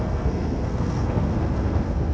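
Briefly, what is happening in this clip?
Onboard sound of a sprint car's V8 engine running hard around a dirt oval, with heavy wind rush on the microphone.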